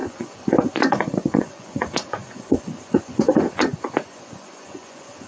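A baby macaque chewing a green fruit close to the microphone: a quick run of wet, crunchy bites and mouth smacks that stops about four seconds in.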